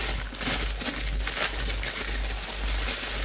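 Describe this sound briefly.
Plastic packaging crinkling and rustling as it is handled, a run of many small, irregular crackles.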